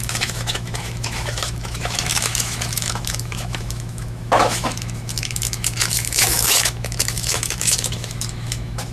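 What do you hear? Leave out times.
Trading-card packaging being handled and opened: scattered clicks and taps of cardboard boxes and packs.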